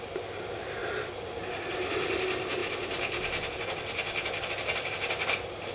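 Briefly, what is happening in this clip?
Toothbrush bristles scrubbing Dettol-softened paint off a small plastic miniature held in a wet rubber-gloved hand, a rapid run of short scratchy strokes over a steady background hum.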